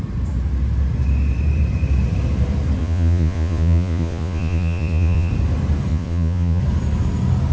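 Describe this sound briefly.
Steady low outdoor rumble.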